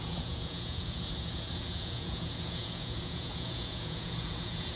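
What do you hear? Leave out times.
Steady, high-pitched chorus of insects such as crickets, with a low steady hum underneath.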